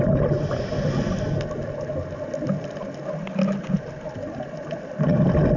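Underwater sound of a scuba diver breathing through a regulator: exhaled air bubbling and rushing past the camera in two long bursts, one at the start and one again near the end, over a steady hum.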